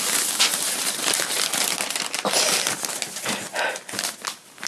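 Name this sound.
paper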